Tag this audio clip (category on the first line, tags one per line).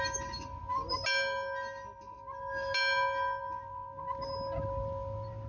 Sound effects > Objects / House appliances
hung
ring
rope